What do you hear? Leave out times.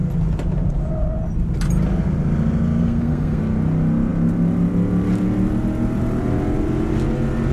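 5.7-litre LS1 V8 of a 1968 C10 stepside pickup pulling hard through an autocross course, its pitch rising and falling repeatedly as the driver accelerates, lifts and gets back on the throttle.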